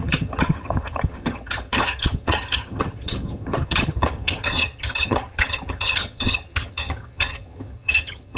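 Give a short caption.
Close-up eating sounds.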